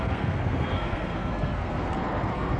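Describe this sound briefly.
Steady city street traffic: cars driving past close by on a multi-lane avenue, a continuous rumble of engines and tyres, with some wind rumble on the microphone.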